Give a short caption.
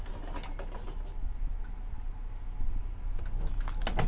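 Metal clanks and rattles from a boat trailer's coupler and safety chains being handled at the hitch, over a steady low rumble.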